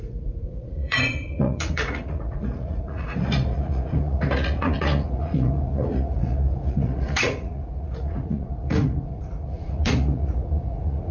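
Irregular clicks, knocks and light rattles as computer hardware is handled and fitted into place, the loudest knock about half a second in, over a steady low hum.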